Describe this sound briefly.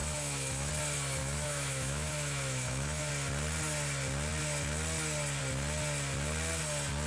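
Honda XRM motorcycle's single-cylinder four-stroke engine idling through a loud aftermarket exhaust pipe. Its pitch rises and falls in a steady, regular waver.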